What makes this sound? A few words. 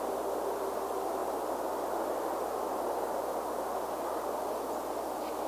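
ambient noise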